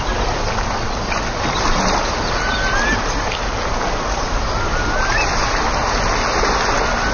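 Steady rushing wind noise on the microphone, with short rising whistle-like chirps every couple of seconds.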